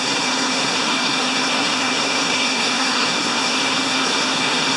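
The larger of two tandem-connected air compressors running steadily, its pump building tank pressure up toward cut-out.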